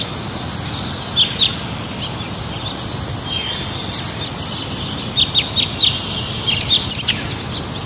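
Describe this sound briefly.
Birds chirping: many short, sharp, high-pitched chirps in irregular clusters, over a faint steady low background noise.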